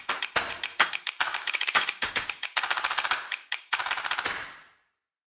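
A rapid, irregular run of sharp clicking hits, several a second, that fades out about five seconds in.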